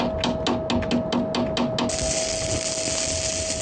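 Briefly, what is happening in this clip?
Stick (manual metal arc) welding with 3.2 mm 312 dissimilar-metal rods at about 110 amps, joining a stainless chain plate to a mild-steel deck: a steady crackling, frying arc hiss with a faint steady whine underneath.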